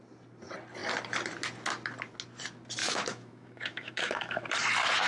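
Crinkling and rustling of a foil anti-static bag full of loose LEDs, mixed with light plastic clicks and knocks as kit parts are picked up and moved off a cutting mat.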